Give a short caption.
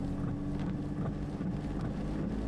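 Car engine running as it drives along a wet road through hurricane wind and rain, heard from inside the car, with heavy wind rumble and the patter of rain or spray throughout.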